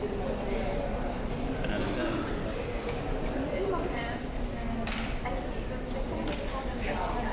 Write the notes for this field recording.
A short 10 minute meditation in the study area on the mezzanine floor above the cafe at the Headington campus of Oxford Brookes University. (Sennheiser 8020s either side of a Jecklin Disk to a SD MixPre6)